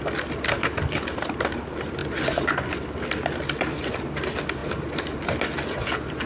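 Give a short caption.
Silicone-coated whisk stirring a runny egg-and-oil mixture in a plastic bowl: faint, irregular clicks and taps against the bowl, a few of them louder.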